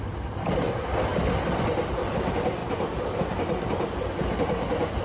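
JR East E353 series limited express passing through the station on the adjacent track: its wheels clatter over the rail joints in a fast, even rhythm, with a steady hum under the clatter. The noise jumps up sharply less than a second in as the front of the train reaches the microphone.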